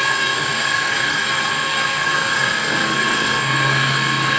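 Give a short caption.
Newen Contour-BB valve seat machine running a single-point cut on an intake valve seat, a steady high whine with a hiss.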